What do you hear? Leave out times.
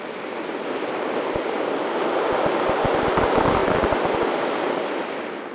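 Wind rushing over a camera mounted on the wing of an ASW 19 glider in flight.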